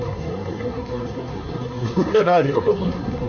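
Steady road and engine noise inside a moving car's cabin, with a short loud burst of a voice about two seconds in and more talk starting near the end.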